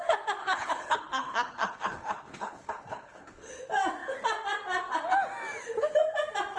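A woman laughing hard in quick repeated bursts. It eases off about two seconds in and starts up again around four seconds.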